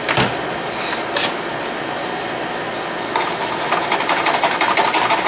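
Toothbrush scrubbing flux residue off the solder side of a circuit board in fast, short back-and-forth strokes, starting about three and a half seconds in. Before that, a couple of light knocks from the board being handled.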